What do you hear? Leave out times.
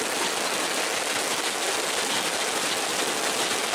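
Fireworks going off in a dense, unbroken crackle, so many at once that the bangs merge into one steady noise.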